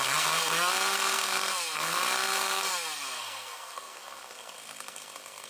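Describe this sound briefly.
McCulloch two-stroke chainsaw running while its carburettor jets are adjusted with a screwdriver.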